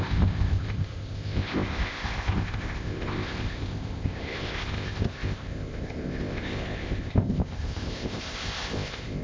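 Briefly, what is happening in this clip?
Heavy wind buffeting the microphone of a camera carried by a skier moving downhill.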